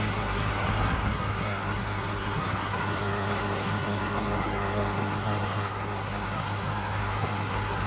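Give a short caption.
Aircraft towing tractor's engine idling with a heavy, knocking drone, its pitch shifting a few times as it moves.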